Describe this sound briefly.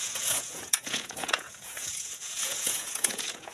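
Steel shovels scraping and scooping gravelly sand in repeated strokes, with stones clinking, as the sand is sieved by hand.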